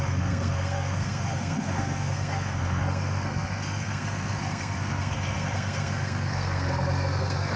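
Diesel engines of a JCB 3DX backhoe loader and a John Deere 5050D farm tractor running steadily at low revs, with an even low drone.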